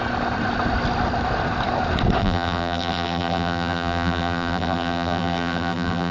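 A steady mechanical hum, like a distant motor running, with one short sharp sound about two seconds in.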